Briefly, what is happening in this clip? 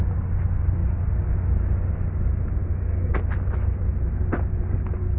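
Knife cutting and prying at the thick peel of pequi fruit by hand: scattered short, sharp clicks and cracks over a steady low rumble.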